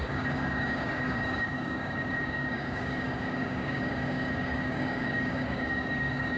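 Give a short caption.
Workshop machinery running steadily, a continuous hum with a high whine, as in cylinder-sleeve production.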